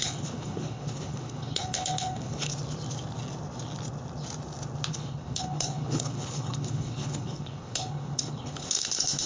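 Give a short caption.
Ancor 702010 ratcheting crimper for heat-shrink connectors clicking as its handles are squeezed down on a butt connector.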